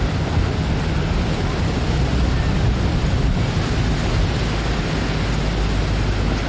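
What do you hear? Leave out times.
Wind blowing steadily, an even rushing noise with a low rumble underneath and only slight slow swells.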